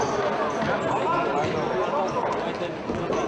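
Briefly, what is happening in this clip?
Indoor futsal in a sports hall: the ball being kicked and bouncing on the hard floor, with players and spectators calling out, all echoing in the hall.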